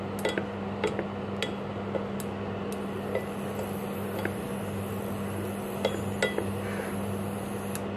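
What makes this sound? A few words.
cooking pot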